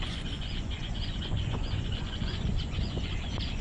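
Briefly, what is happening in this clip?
Many small birds chirping in a steady chorus of short repeated calls, over a steady low background rumble, with a few faint clicks.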